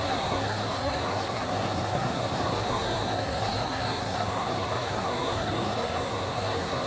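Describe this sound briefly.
Night insects chirping steadily in a high, wavering band, over a low steady hum.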